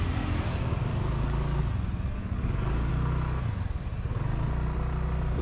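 Motorbike engine running as the bike pulls away and rides along, its pitch shifting up and down a few times, under a steady rush of wind noise on the microphone.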